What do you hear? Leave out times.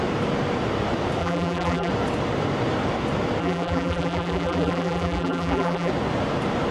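High Output Auger on a Walinga Ultra-Lite bulk feed trailer running under load, discharging a steady stream of feed from its spout: a loud, even mechanical rush with a constant hum.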